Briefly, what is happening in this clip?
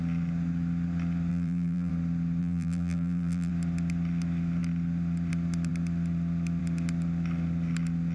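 Ultralight trike's engine and pusher propeller running at steady cruise power in flight: a constant loud drone made of several steady tones, with a light crackle over it.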